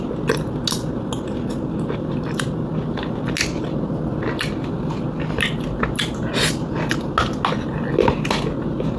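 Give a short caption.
Close-up biting and crunching of dry, chalky clay chunks: irregular sharp crunches throughout.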